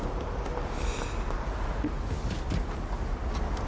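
Steady low background rumble with a few faint, soft taps and rustles as a person sits down on a car's open tailgate.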